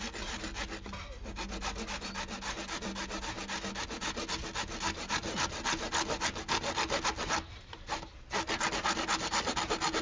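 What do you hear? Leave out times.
Handsaw cutting through black plastic waste pipe with quick back-and-forth rasping strokes.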